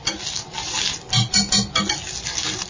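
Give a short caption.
Kitchen utensils clinking and tapping on dishes.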